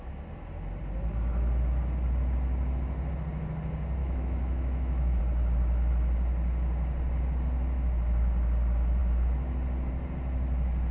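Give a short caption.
Hino Rainbow HR city bus heard from inside the cabin while running, with a steady hum of engine and road.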